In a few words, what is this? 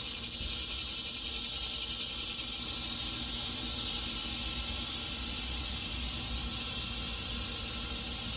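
cat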